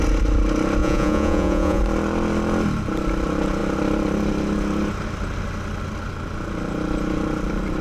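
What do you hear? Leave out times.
A 2005 Honda 400EX quad's single-cylinder four-stroke engine running under way, its revs rising and falling, with a few sharp knocks.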